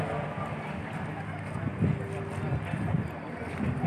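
Indistinct voices of people talking nearby, with a steady low background murmur.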